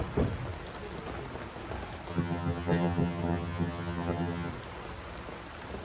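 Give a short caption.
Steady rain falling.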